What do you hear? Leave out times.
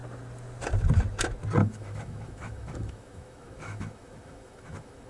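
Scattered clicks and light knocks from hands working on a wooden cabinet, over a steady low hum.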